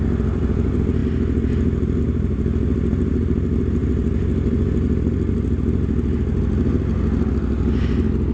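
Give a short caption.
Kawasaki Ninja ZX-6R 636 inline-four engine running at highway speed over strong wind rush on the microphone.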